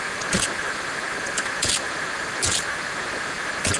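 Computer keyboard keystrokes: a handful of short, sharp clicks at irregular intervals, with two close together near the end, over a steady background hiss.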